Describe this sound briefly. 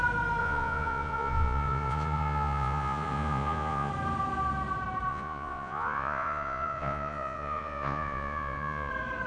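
Fire engine's mechanical siren wailing: each time it is wound up it climbs quickly.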